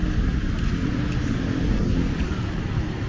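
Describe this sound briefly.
Outdoor street ambience: a steady low rumble of road traffic, with a faint hiss above it.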